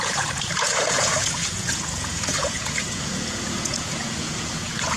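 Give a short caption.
Monkeys splashing in shallow muddy water: a string of irregular splashes.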